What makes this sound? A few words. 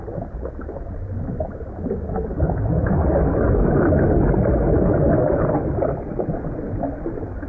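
wind and water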